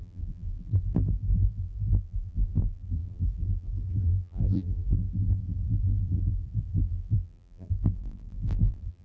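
Microphone handling noise: irregular low thumps and rumble with a few sharp clicks, the lectern microphone being knocked or brushed.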